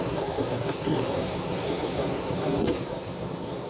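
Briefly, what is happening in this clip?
A steel rod worked against a leather safety boot.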